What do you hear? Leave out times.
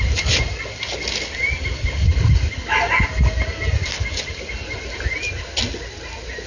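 Riverbank ambience: wind rumbling on the microphone in gusts, with a bird chirping faintly and repeatedly and a few light clicks.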